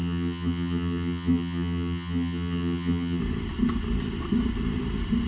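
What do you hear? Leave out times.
Cats purring while nursing: a continuous low rumble that pulses unevenly.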